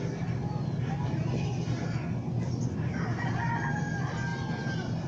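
A rooster crowing once, a long held call starting about three seconds in, over a steady low hum.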